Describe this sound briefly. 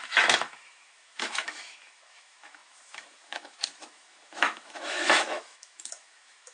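A few short bursts of rubbing and scraping with light knocks, the sound of objects being handled.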